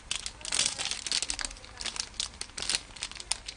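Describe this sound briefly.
Clear plastic bags around squishy toys crinkling and rustling as hands rummage through a pile of them, in irregular crackles.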